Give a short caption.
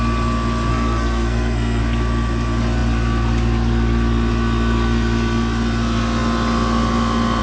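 Commercial ice machine running with a steady mechanical hum and a few constant tones from its motors.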